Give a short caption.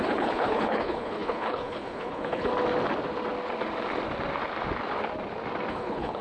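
Mountain bike rolling down a packed-dirt trail: tyres running over the dirt with wind rushing over the microphone, swelling and easing with speed, and a few short knocks from bumps.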